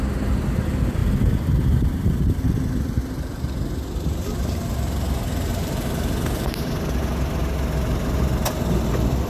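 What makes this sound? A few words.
car engine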